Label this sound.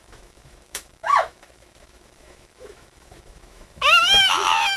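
human scream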